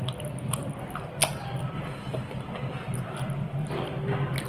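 Slate pencil being chewed close to a headset microphone: sparse sharp clicks and crunches, the loudest about one and a half seconds in, over a steady low hum.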